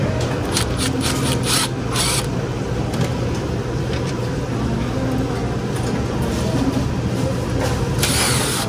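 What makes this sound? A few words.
impact driver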